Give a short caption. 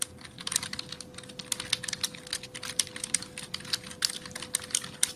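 Continuous fast typing on a PC keyboard, keys clicking in quick, uneven runs without a break.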